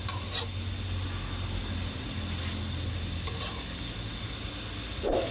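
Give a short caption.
Pork, tofu and bean sprouts sizzling in a hot wok while being stir-fried, with scattered scrapes and knocks of the spatula against the wok.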